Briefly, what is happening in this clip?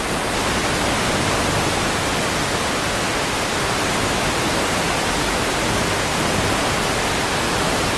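Loud, steady hiss of radio static on the analog FPV video receiver's audio channel, the noise of a weak video link at long range. A faint low hum lies underneath.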